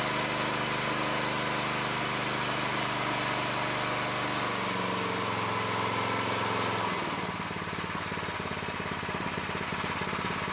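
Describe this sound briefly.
Predator 212 single-cylinder four-stroke engine running on a homemade hydraulic dyno, turning its gear pump at around 2,400–2,900 rpm.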